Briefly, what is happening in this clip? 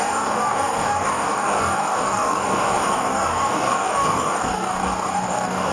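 Motorcycle engine running steadily at road speed under heavy wind rush, heard from on board the bike; its pitch rises and falls slightly as the speed changes.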